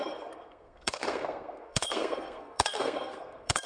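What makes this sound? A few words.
pistol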